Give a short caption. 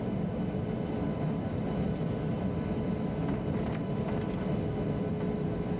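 Boeing 737-800's CFM56-7B turbofan engines running at low taxi power, heard inside the cabin as the airliner taxis: a steady rumble with several steady whining tones over it.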